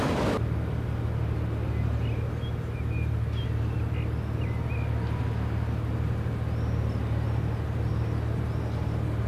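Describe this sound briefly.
City street ambience.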